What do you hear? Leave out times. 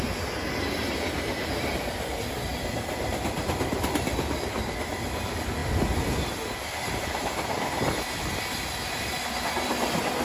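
Freight train of covered hoppers and tank cars rolling past close by, a steady rumble with wheels clacking over the rail joints.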